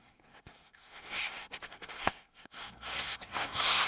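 Rubbing and rustling handling noise with scattered sharp clicks from a handheld camera being moved about, louder about a second in and again near the end.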